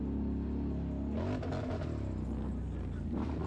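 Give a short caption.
ATV engine revving, its pitch rising and falling as the throttle works.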